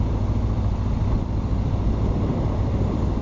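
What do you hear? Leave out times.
BMW R1200 GS Adventure's boxer twin engine running steadily while riding, mixed with heavy wind rush on the microphone.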